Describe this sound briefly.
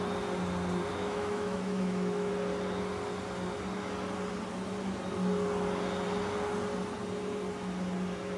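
Riccar Vibrance Classic upright vacuum cleaner running steadily as it is pushed and pulled across carpet: a constant motor hum.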